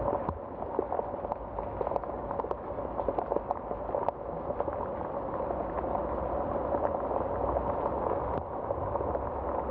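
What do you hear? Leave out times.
Heavy tropical rain falling steadily: a dense, even hiss with countless small drop ticks.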